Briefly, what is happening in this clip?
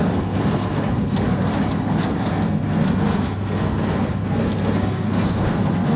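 Small square hay baler running behind a tractor: a steady clatter and knocking of the baler's working parts over the constant low drone of the tractor engine.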